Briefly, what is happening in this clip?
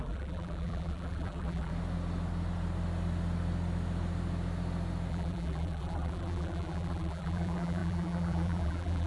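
Beiben 8x8 crane truck's diesel engine running steadily under power-take-off load, driving the knuckle-boom crane's hydraulics as it lifts a heavy gate panel.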